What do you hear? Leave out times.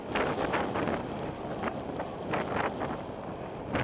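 Wind buffeting the microphone of a camera on a moving bicycle, over steady road noise.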